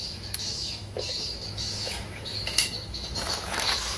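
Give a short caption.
A few sharp plastic clicks and knocks from a small USB tester and a plug-in adapter being handled.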